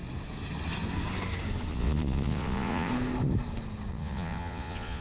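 Nissan Note's engine running as the car drives on snow, its pitch rising about one and a half seconds in and easing back down over the next couple of seconds. A couple of low thumps come through, the louder one about three seconds in.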